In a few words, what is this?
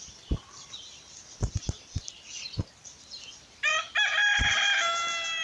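rooster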